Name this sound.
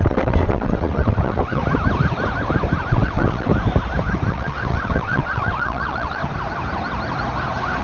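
siren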